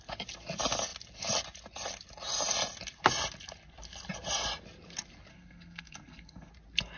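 A man eating instant ramen noodles with chopsticks: faint, irregular bursts of slurping and chewing, with one sharp click about three seconds in.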